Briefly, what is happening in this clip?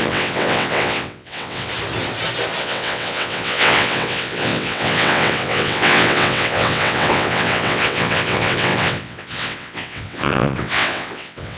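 Rough, continuous scraping and rubbing noise in repeated strokes, like hand sanding or scraping.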